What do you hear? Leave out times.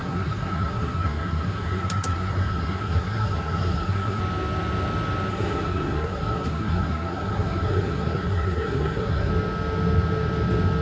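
Cab of an SNCF BB 27300 electric locomotive under way: a steady low rumble of running gear on the track, overlaid by the electric whine of the traction equipment, one high steady tone and a lower one that slowly rises in pitch as the train gathers speed.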